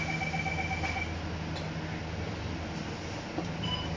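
Cabin noise on the upper deck of a double-decker bus in service: a steady low engine and road hum, with a thin high whine that stops about a second in and a light knock near the end.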